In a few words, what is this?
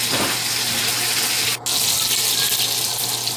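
frying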